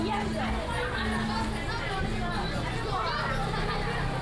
Zhongzheng Rd., Hengshan Township - walking in the Street
Shopping Street, tourist, Many students
Hsinchu County, Taiwan, 17 January 2017